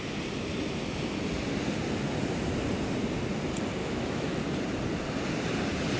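Steady rush of ocean surf breaking and washing up a sandy beach, with wind on the microphone.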